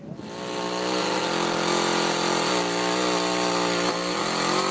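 Chainsaw engine running steadily at speed, with a slight dip in pitch midway. It cuts off abruptly near the end.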